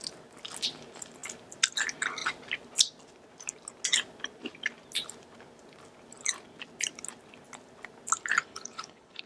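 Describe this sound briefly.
Close-miked chewing and biting of Korean fried chicken, heard as irregular short mouth clicks and crunches.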